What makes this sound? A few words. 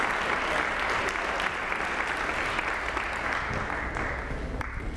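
applause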